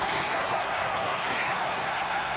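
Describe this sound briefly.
NBA broadcast audio: an arena crowd cheering a go-ahead basket.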